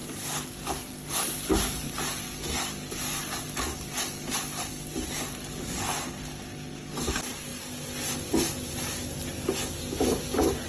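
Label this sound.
spatula stirring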